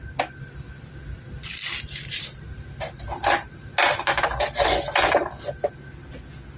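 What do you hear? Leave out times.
Small objects being picked up and handled by hand: scattered clicks and taps.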